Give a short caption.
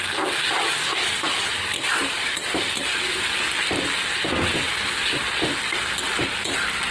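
Sliced onions and chilli sizzling in hot oil in a two-handled kadai, with a metal spatula stirring and scraping against the pan in repeated short strokes.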